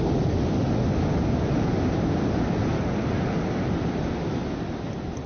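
Heavy ocean surf, a steady roar of breaking waves and white water that fades slightly toward the end. Faint, evenly spaced high ticks come in near the end.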